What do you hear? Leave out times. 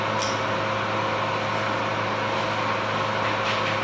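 Steady low electrical hum with a faint higher tone and hiss from operating-room equipment, with a few faint soft clicks.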